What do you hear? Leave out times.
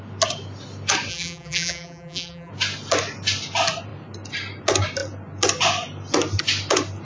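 Computer keyboard typing: irregular keystrokes in short runs with pauses between, over a steady low hum.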